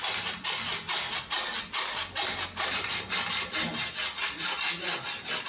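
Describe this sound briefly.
Hacksaw cutting through EMT steel conduit in back-and-forth strokes.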